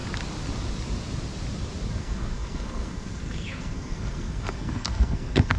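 Outdoor park ambience with a steady low wind rumble and a few faint high chirps, then a run of light taps and clicks in the last couple of seconds.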